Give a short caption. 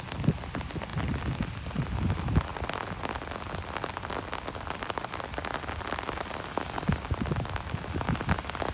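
Steady rain falling on wet pavement and grass, a dense even patter of drops.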